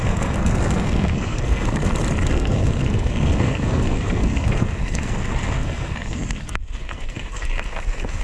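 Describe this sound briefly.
Mountain bike riding fast over a gravel trail: wind rushes over the camera microphone, with the tyres on loose gravel and many small clicks and rattles from the bike.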